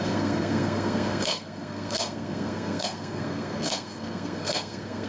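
A kitchen knife slices a peeled onion into half rings on a cutting board. Five sharp knocks of the blade striking the board come a little under a second apart, starting about one and a half seconds in.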